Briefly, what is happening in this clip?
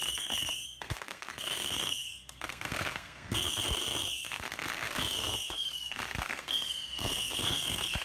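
Fireworks going off at close range: a rapid string of pops and bangs mixed with many shrill whistles.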